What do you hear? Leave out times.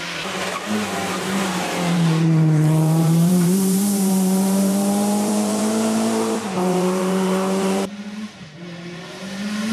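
Renault Clio rally car's engine driven hard on a tarmac stage, its pitch rising and falling again and again through gear changes and corners. The sound changes abruptly several times as one shot of the car gives way to another.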